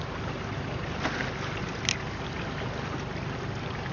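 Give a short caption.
Inflatable Zodiac boat's outboard motor idling steadily, with water washing around the boat and wind on the microphone.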